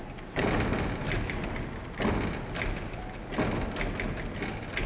rosario: cathedral, noto - cathedral, noto
Noto Syracuse, Italy, 30 December